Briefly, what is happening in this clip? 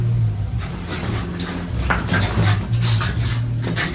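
Miniature schnauzer mix panting during rough play with a cat, with scattered short scuffling sounds from paws and bodies on the bedcover.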